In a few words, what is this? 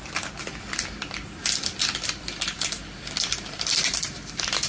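plastic bag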